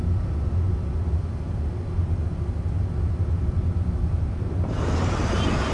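A steady low rumble with little high-pitched sound in it. About five seconds in, the hiss and rumble of city street traffic comes in.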